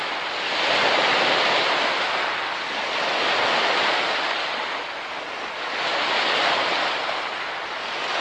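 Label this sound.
waves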